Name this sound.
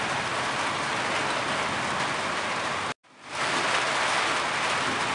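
rain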